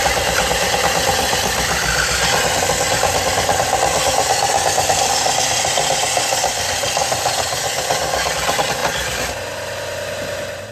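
Handheld power grinder running steadily against metal, dressing a gasket surface flat so it will seal. It eases off a little shortly before the end, then cuts off.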